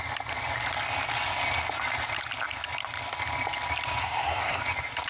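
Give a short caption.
Cleaning a cabinet panel by hand with a rag and spray bottle: rubbing and wiping with many sharp, irregular clicks and knocks over a steady hiss.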